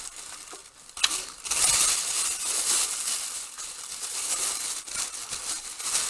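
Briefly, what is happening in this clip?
Plastic packaging crinkling and rustling as it is handled, a continuous run of irregular crackles with a few louder knocks and rustles.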